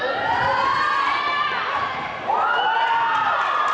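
Volleyball spectators and players cheering and shouting in high, drawn-out yells, several voices at once, growing louder about two and a half seconds in.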